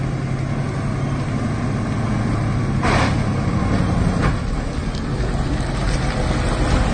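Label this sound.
truck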